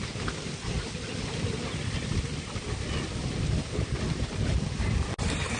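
Wind buffeting the microphone: an uneven low rumble with a faint hiss above it and no clear tone.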